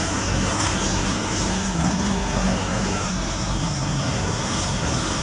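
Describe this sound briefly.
Engine and road noise of a vehicle driving along a city street.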